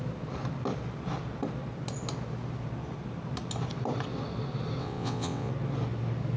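Computer mouse clicks: about ten short, irregular clicks, the loudest about three and a half seconds in. A steady low hum runs underneath.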